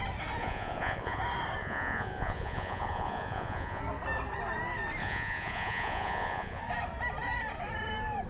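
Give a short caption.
Several gamefowl roosters crowing and clucking over one another, the calls overlapping continuously.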